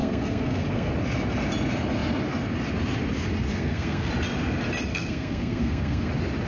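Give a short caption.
Freight cars of a long mixed freight train rolling past at close range: a steady, loud rumble of steel wheels on rail, with scattered clicks and clacks as the wheel sets pass over the rail joints and crossing.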